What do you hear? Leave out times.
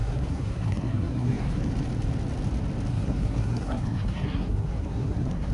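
Steady low rumble of a car driving on a wet freeway, heard from inside the cabin: engine and tyre noise on the rain-soaked road.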